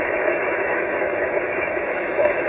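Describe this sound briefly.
Icom HF transceiver's speaker hissing with band noise while being tuned down through the 40-metre band. There are a few faint, brief whistles as signals slide past, and the hiss grows slowly louder.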